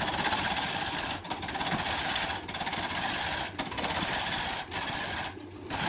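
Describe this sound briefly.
Gouge cutting into a large spinning blank of burned wood on a wood lathe.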